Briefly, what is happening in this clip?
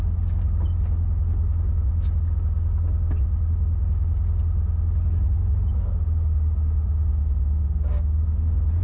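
A car driving, with a steady, loud low engine and road drone.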